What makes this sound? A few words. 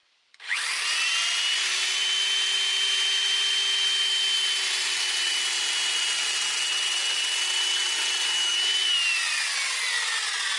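chainsaw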